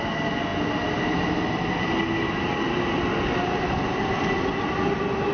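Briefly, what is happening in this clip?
Long Island Rail Road M7 electric multiple-unit train running past on the platform track: a steady rumble of wheels on rail with electric motor whine.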